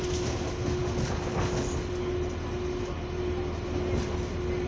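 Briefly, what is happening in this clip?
Moving passenger train heard from inside the carriage: a steady rumble of the running gear with a constant hum, and irregular clicks and knocks from the wheels on the track.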